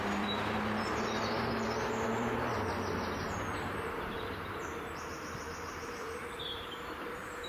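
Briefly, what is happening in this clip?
A diesel regional train running away along the line.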